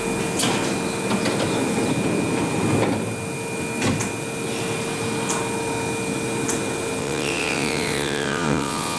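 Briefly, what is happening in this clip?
Keihan 6000-series electric train at the platform: a steady hum and a few knocks as it stands and its doors shut.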